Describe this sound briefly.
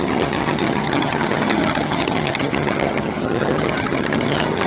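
Ambience of a busy pedestrian plaza: passers-by talking, over a steady hum of traffic.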